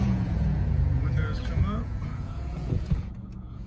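Low, steady hum of a 2010 Lexus IS250C's 2.5-litre V6 idling, heard inside the closed cabin; it fades after about a second and a half.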